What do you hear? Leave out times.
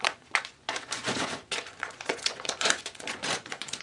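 Doritos Dinamita Flamin' Hot chip bag crinkling and crackling in the hands as it is turned over and opened. It makes a long string of sharp crackles.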